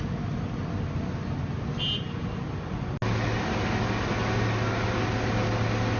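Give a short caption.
Hitachi Zaxis 350LC excavator's diesel engine and hydraulics running steadily under load as the telescopic arm works.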